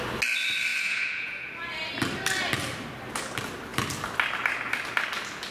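A free-throw shot hits the rim with a sharp bang just after the start. A steady high tone follows for about a second and a half, then a basketball bounces repeatedly on the hardwood gym floor, about three bounces a second, with voices around it.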